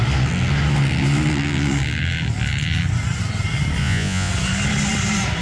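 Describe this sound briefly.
Several dirt bikes racing on a motocross track, their engines revving up and down as they pass.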